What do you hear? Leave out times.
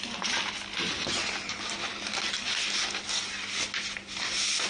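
Paper and card worksheets rustling and crinkling as they are handled and slid into a cardboard box, with irregular light taps and scrapes. A faint steady low hum runs underneath.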